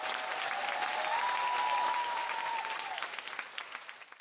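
Large concert-hall audience applauding, with one long cheer held over the clapping through the middle. The applause fades out and cuts to silence near the end.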